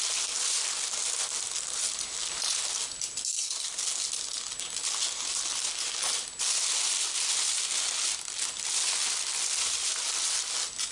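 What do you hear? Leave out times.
Thin black wrapping being unfolded and crumpled by hand: continuous crinkling and rustling, full of small sharp crackles.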